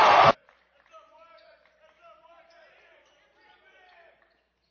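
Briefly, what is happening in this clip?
Basketball game sound in a reverberant gym: many crowd voices and the noise of play, with the ball bouncing on the court.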